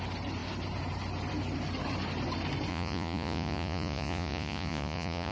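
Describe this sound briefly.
KamAZ truck's diesel engine running steadily under load while its wheels churn through slush and broken ice.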